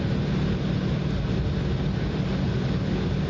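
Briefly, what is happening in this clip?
Cabin noise inside an Embraer E190 airliner taxiing: its General Electric CF34-10E turbofan engines running at taxi power, a steady hum with a low drone and a fainter high whine.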